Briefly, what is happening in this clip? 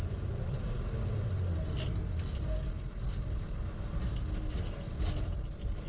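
Diesel engine and hydraulics of a Tigercat knuckleboom log loader, heard from its cab, running steadily while the boom swings and the grapple handles logs. A whine comes and goes as the hydraulics take load, with scattered knocks of logs and the grapple.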